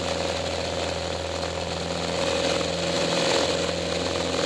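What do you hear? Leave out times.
Pitts S-2A biplane's engine and propeller running steadily under power through aerobatic manoeuvres, a continuous drone whose tone shifts briefly a few times.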